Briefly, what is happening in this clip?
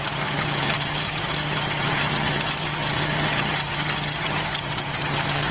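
Flux-cored wire-feed welding arc crackling and hissing steadily as a bead is run on structural steel.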